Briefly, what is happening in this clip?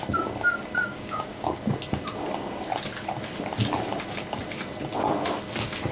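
Two-week-old Border Collie puppies squeaking faintly.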